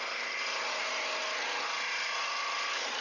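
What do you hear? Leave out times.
Switzer 16-inch 125 W scroll saw running, its reciprocating blade cutting through a piece of wood.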